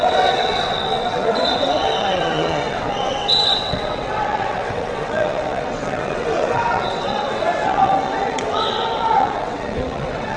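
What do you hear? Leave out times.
Busy wrestling-tournament hall: many voices shouting and talking across a large, echoing room, cut by several short, high whistle blasts from referees and an occasional thud.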